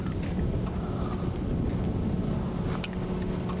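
Wind buffeting the microphone: a loud, rumbling rush with a faint steady hum beneath it.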